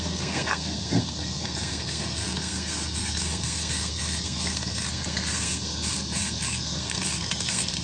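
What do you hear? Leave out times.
Aerosol spray-paint can spraying in many short hissing bursts.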